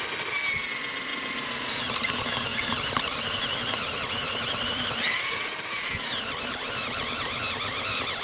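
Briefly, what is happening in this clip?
Genesis cordless drill driving a 1-inch spade bit into a wooden block: a steady motor-and-gear whine with a precise gear sound.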